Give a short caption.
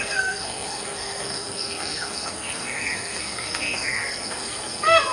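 A steady, high-pitched chorus of insects.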